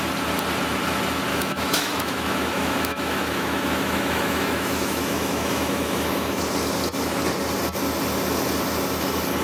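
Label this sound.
engine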